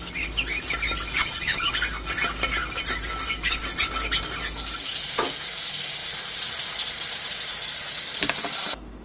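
Dish brush scrubbing a soapy glass baking dish in quick scratchy strokes. About four and a half seconds in, tap water starts running steadily onto the dish as it is rinsed, then cuts off suddenly near the end.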